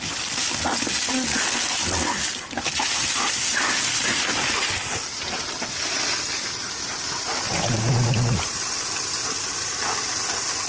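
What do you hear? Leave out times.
Spray from a garden hose hissing onto grass as a German Shepherd snaps at the jet.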